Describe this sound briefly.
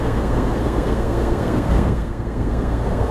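BMW R1250GS Adventure's boxer-twin engine running steadily at road speed under wind rush.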